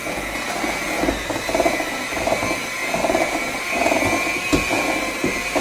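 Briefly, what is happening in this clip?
Electric hand mixer running on low speed, its beaters churning a thick cream cheese and powdered sugar frosting in a stainless steel bowl. It makes a steady motor whine over an uneven churning, with a few sharp knocks as the beaters hit the bowl.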